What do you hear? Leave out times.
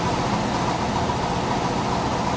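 Steady mechanical hum of trains at a railway station, with several steady tones and no change in level.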